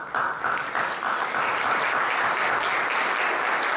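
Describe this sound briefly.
Audience applauding.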